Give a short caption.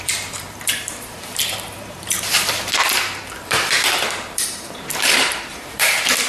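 Black plastic takeout container lid being handled and lifted.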